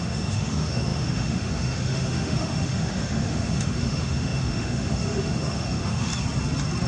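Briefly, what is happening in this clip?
Steady outdoor background: a constant low rumble like a distant engine, with indistinct voices and a thin, steady high-pitched tone running under it.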